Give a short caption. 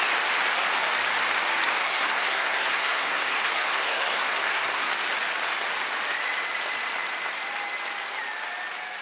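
Concert audience applauding, with a few shouts and whistles, the applause slowly fading out.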